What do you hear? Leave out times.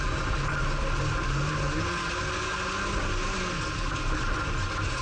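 Dirt-track race car's engine running hard, heard from inside the stripped cabin, its note rising and falling with the throttle, over a steady rush of tyre and track noise.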